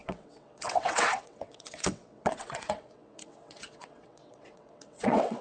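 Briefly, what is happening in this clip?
Hockey card pack wrappers being torn open and cards handled: irregular rustling and crinkling bursts.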